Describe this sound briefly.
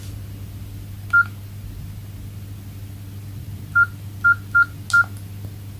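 Nokia E50 mobile phone keypad tones: six short beeps, all the same pitch, as its keys are pressed.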